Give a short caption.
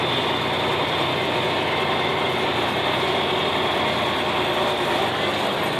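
John Deere 4020 tractor engine running steadily under load while pulling a 1408 rotary cutter (brush hog) through grass, with the cutter's drive running behind it, heard from the operator's seat. The sound stays even, with no change in pitch or level.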